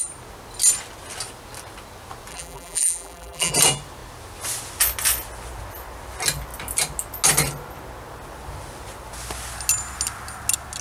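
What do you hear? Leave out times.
Galvanized steel sliding-gate brackets being handled and fitted.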